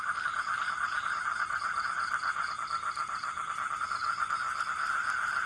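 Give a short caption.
Night chorus of frogs and crickets.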